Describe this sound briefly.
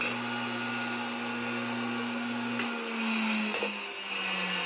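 Vintage Hamilton Beach three-spindle milkshake mixer running, its motors giving a steady hum and whine, with a few sharp clicks.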